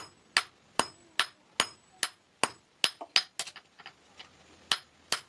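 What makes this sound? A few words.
blacksmith hammer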